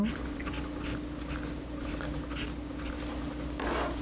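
Highlighter pen drawing circles on a textbook page: faint, scratchy strokes on paper over a low steady hum, with one sharper tick near the end.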